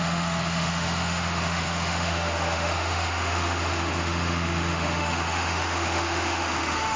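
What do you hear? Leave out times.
John Deere 8100 tractor's 7.6-litre six-cylinder turbo diesel running steadily.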